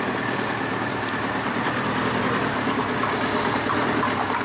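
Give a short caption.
A motorcycle engine approaches and passes close by.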